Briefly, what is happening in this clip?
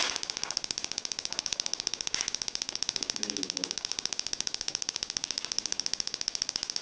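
Small loudspeaker driven by an NE555 timer oscillator on a breadboard, putting out a steady, very rapid train of clicks that runs together into a buzz.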